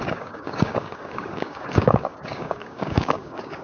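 Footsteps: a few uneven thuds, roughly a second apart, with faint rustle between them.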